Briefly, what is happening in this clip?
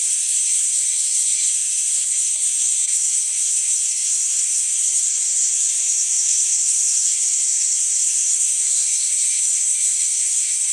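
Steady high-pitched chorus of singing insects, with a fine rapid pulsing beneath it and a few short extra calls at times.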